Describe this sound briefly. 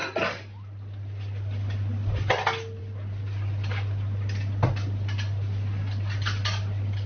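Dishes being washed in a stainless steel sink: plastic cups and plates knocking and clattering against the sink and a metal bowl at irregular moments, with the tap running.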